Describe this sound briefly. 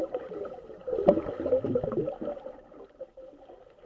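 Muffled water swishing and gurgling around an underwater camera, with three louder surges.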